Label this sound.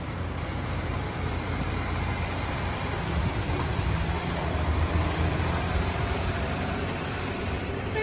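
truck engine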